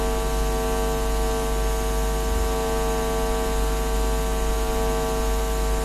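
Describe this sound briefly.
Steady electrical hum and buzz: mains hum on the recording, with no other sound.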